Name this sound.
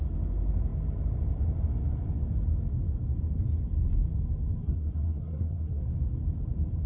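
car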